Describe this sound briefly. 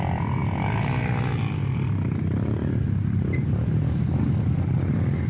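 Several motorcycle and quad-bike engines running close by in a group ride, loud and continuous, with the revs rising and falling.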